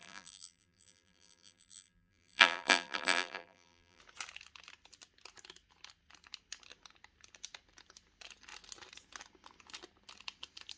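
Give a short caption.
Packaging being handled: plastic bags of mounting hardware crinkling and cardboard rustling, with small parts clicking, as a CPU cooler's accessory box is unpacked.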